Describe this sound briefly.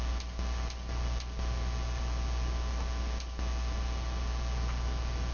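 Steady low electrical hum from the recording setup, with a few faint computer-mouse clicks scattered through it.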